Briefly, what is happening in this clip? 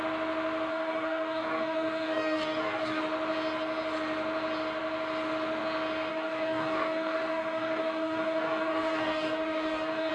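Electric motor running at a steady hum, driving a rotary cutter that carves a wooden bowl blank.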